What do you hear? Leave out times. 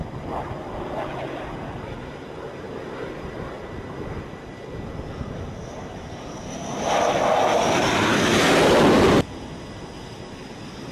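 Twin-engine F/A-18 Super Hornet jets (two GE F414 turbofans) passing low and loud on landing approach, in three passes; the first has a rising whine, and the first two cut off abruptly. Steady wind noise fills the gaps between passes.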